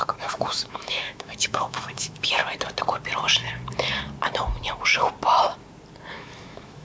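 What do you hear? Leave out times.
Close-miked chewing and mouth sounds of a person eating pastry, with many small clicks and smacks, mixed with whispered talk.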